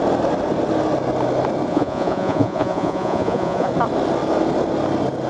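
Motorcycle engine running steadily at cruising speed, with constant wind and road noise.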